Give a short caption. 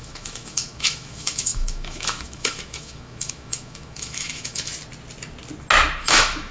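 Trading cards and plastic card sleeves being handled on a table: faint rustling and small clicks throughout.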